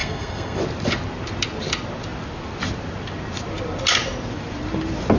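Scattered light metallic clicks and taps of a timing chain and hand tools being worked on an engine's camshaft sprocket, with one sharp click about four seconds in and a duller knock a second later.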